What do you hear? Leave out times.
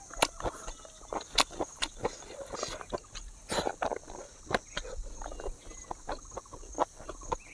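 Close-miked mukbang eating sounds: chewing and lip-smacking of a person eating pork and rice with her fingers, heard as irregular wet clicks and smacks.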